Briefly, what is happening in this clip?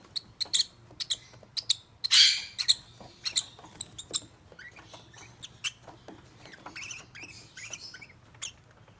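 Young peach-faced lovebirds chirping and twittering in quick, short high notes.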